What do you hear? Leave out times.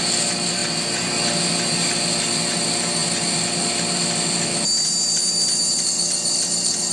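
Bandsaw resawing a red oak board, with a dust collector running.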